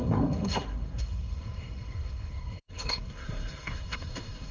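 Metal tools and engine parts clinking and knocking against each other during a diesel engine rebuild, with scattered sharp metallic taps over a low workshop rumble. The sound drops out completely for an instant about halfway through.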